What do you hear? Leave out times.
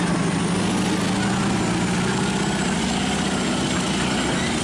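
Scania R580's V8 diesel engine pulling a lowboy trailer loaded with an excavator slowly over a muddy road, its note shifting as the revs change.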